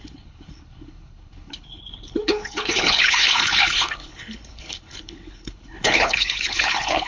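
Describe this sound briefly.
Water poured from a steel mug into an empty metal wok, splashing and trickling on the pan's metal. It comes in two pours.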